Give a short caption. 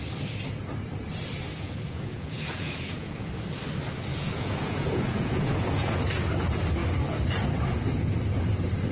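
Loaded ore train wagons rolling steadily past: a continuous low rumble of steel wheels on rail, with clicks as wheels cross rail joints.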